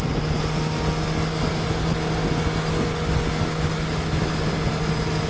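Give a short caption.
Motorcycle engine running steadily at cruising speed, heard from on board the bike along with road and wind noise.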